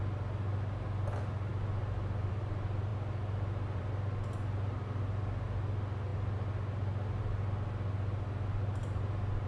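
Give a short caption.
Steady low hum and hiss of a computer or recording setup, with about six short mouse clicks scattered through.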